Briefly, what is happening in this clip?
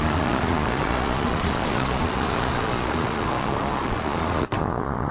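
Steady road-traffic noise.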